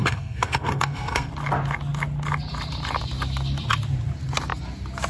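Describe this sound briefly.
Small hand screwdriver driving screws into the plastic underside of a toy car, with irregular clicks and taps of the plastic being handled.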